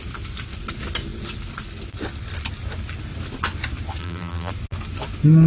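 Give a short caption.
Makchang and garlic sizzling on an electric grill plate, with a steady hiss and irregular sharp pops and crackles of fat.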